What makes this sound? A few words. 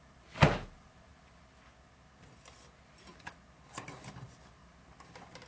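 strainer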